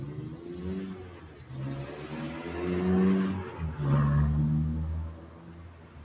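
A car driving past on the street, its engine note climbing and stepping as it accelerates through gear changes, with tyre hiss loudest a few seconds in; it fades away about five seconds in.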